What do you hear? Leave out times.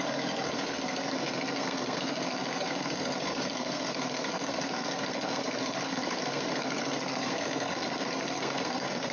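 Model steam engine, a Stuart No. 10 vertical, running steadily and driving a small PM Research dynamo by a belt. The dynamo is lighting the LED lamps. The sound stays even at one level throughout.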